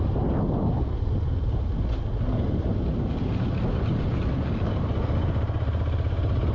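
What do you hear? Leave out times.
Motorcycle engine running steadily while riding at road speed, mixed with rushing wind noise on the microphone.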